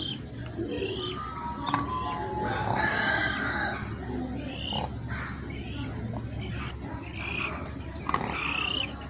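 A small chick peeping repeatedly, with short high chirps about once a second.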